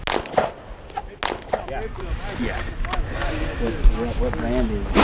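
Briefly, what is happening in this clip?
Semi-automatic pistol fired at close range, about three dozen shots in strings with short pauses, many in quick pairs.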